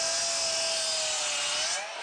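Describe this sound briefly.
Ryobi One+ 36-volt brushless sliding miter saw spinning up with a rising whine.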